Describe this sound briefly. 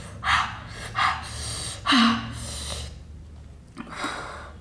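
A woman breathing hard through her mouth in short, sharp gasps from the burn of spicy food.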